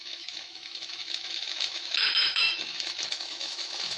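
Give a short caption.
Wooden spatula stirring minced meat and tomato in a metal pot over a steady sizzle.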